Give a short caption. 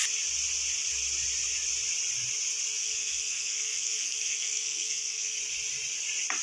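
Tomato masala sizzling steadily in oil in a frying pan.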